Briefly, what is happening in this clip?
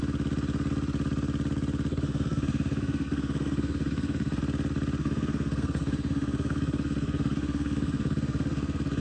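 Dirt bike engine idling steadily.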